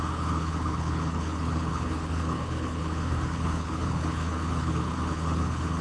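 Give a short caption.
Steady drone of an Aero Commander L-26B's twin piston engines and propellers in cruising flight, heard from inside the cockpit.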